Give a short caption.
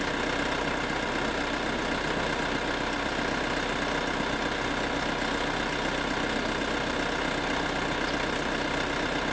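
Yanmar YT359 tractor's diesel engine idling steadily.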